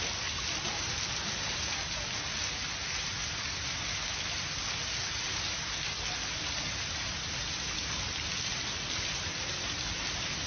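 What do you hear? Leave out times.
Heavy rain pouring onto floodwater that is running along a narrow street: a steady, dense hiss with a deep rumble underneath.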